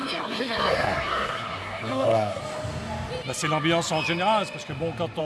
Saint-Nazaire, France - Stage Volley
Florentin et Mathéo ont interviewé Roger Vallée, entraineur au SNVBA lors d'un stage pour ados organisé par le club et l'O.M.J.
Roger Vallée parle des sons représentatifs de son sport...la preuve par le son...
23 October 2015, 15:30